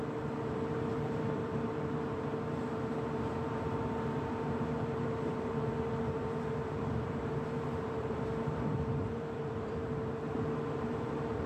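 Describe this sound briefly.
Steady drone of heavy machinery running at a fixed pitch.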